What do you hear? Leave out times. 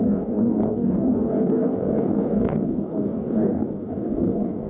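BMW M5 F10's twin-turbo V8 heard from inside the cabin, driving on a wet track with tyre and spray noise.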